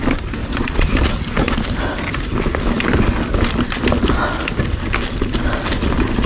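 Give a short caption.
Mountain bike rolling over rocky dirt singletrack: tyres crunching on dirt and rock, with frequent sharp clicks and rattles as the bike jolts over roots and rocks.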